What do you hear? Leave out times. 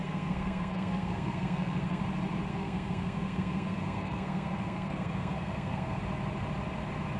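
Box truck engine running as the truck pulls slowly away.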